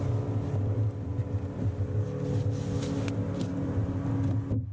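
A motorboat engine runs steadily with a low drone, mixed with a few light clicks and knocks. It cuts away sharply near the end.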